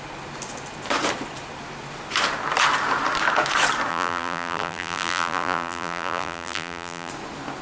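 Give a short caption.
A cat batting a plastic ball around a circular plastic track toy.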